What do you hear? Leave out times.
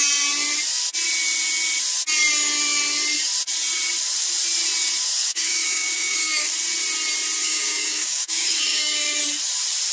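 Angle grinder with a thin cut-off disc cutting through a steel table saw blade: a steady motor whine with the disc grinding on the metal.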